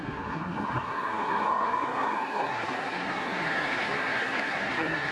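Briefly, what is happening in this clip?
An HXD1D electric locomotive and its string of passenger coaches passing at speed.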